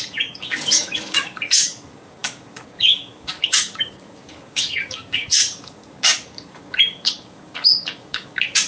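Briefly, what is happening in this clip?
Budgerigar chirping.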